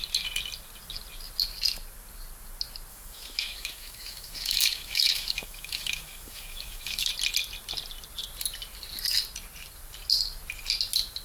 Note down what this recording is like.
Playing with a rain nut bracelet, Recorded with a Tascam DR 40